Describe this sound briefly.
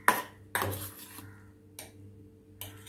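Steel spoon and fork clinking and scraping against stainless steel bowls as cutlets are turned in beaten egg and bread crumbs.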